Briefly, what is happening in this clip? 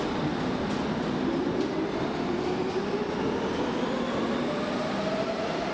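Berlin U-Bahn GI-class ("Gisela") small-profile train pulling out of an underground station: rumbling wheels and a motor whine that rises in pitch as it accelerates, levels off, and fades as the train leaves.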